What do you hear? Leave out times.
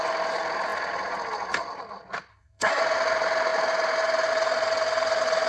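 Pillar drill with a hole saw cutting through a steel plate held in a vise.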